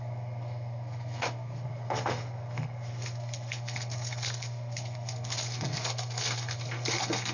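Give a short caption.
Hands handling a cardboard trading-card hobby box and its pack.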